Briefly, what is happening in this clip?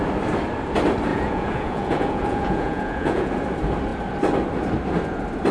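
Hanshin 9000 series electric train heard from inside the car while running.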